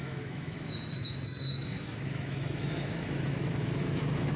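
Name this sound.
vehicle engine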